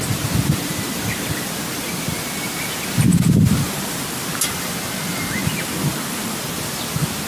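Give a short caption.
Outdoor ambience.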